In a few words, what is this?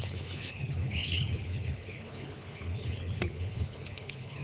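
birds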